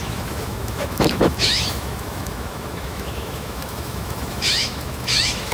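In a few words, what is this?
animal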